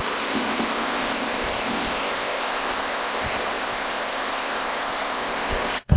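Steady, even rushing noise with a thin high whistle-like tone held along it; it cuts off abruptly near the end.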